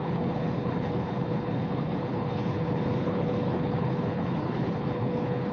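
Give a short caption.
Steady cabin noise of a jet airliner on approach to landing: engine and airflow noise with a steady whine.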